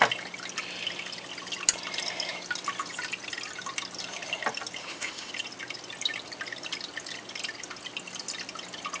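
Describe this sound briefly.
Aquarium air bubbler running: a steady patter of bubbles breaking and water trickling at the surface of the tank, over a faint steady low hum, with a few sharper plinks and clicks.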